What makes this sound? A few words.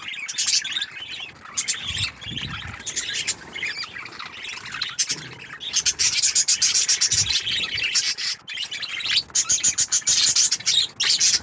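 budgerigar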